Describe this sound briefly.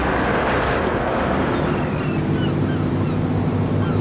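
Waterfront ambience.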